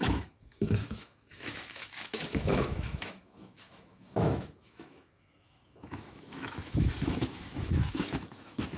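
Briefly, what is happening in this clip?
A cardboard shipping box being opened by hand: tape tearing, cardboard flaps and a cardboard insert scraping and rubbing, and plastic packing crinkling, in irregular bursts with short pauses.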